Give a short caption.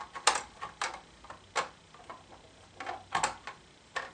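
White plastic diffuser cover being pressed and snapped onto the frame of an 18-inch LED ring light: a run of irregular sharp plastic clicks and snaps, some coming in quick clusters.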